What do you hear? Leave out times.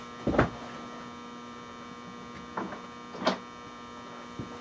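Steady electrical mains hum with a buzzy edge.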